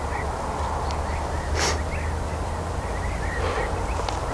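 Outdoor ambience: a steady low hum with faint, scattered bird chirps, a brief rustle about two seconds in, and one sharp click near the end.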